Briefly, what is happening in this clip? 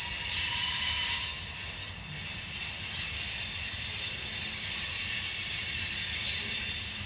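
Freight cars (covered hoppers and tank cars) rolling past on curved track, their wheels squealing in high sustained tones, with a steady run of regular clicks from the wheels crossing the rail.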